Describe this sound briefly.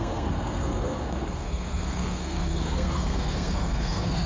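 Shallow stream running over stones, with short high bird chirps and peeps scattered throughout.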